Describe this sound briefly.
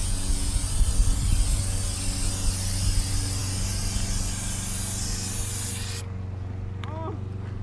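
Aerosol spray paint can spraying a steady hiss.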